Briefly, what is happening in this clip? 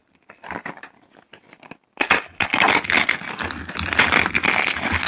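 Thin dry soap plates and shards crunching and crinkling as hands scoop and squeeze them.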